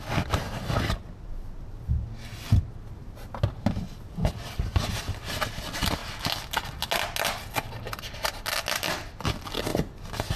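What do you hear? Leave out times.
Gloved hands unfolding and crinkling dark textured paper wrappers around headset accessories: soft rustling and handling.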